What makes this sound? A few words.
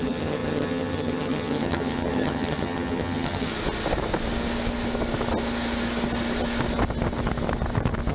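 boat motor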